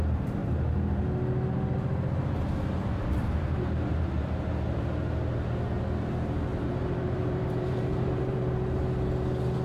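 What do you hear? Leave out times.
Diesel engine of a Mitsubishi Fuso LKG-MP37FKF city bus idling steadily at a stop, heard inside the cabin.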